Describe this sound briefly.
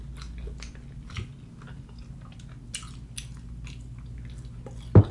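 Close-up mouth sounds of someone eating fried chicken by hand: soft chewing, wet lip smacks and small clicks over a steady low hum.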